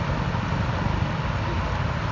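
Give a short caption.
Steady rush of shallow water flowing through a channel, with a low wind rumble on the microphone.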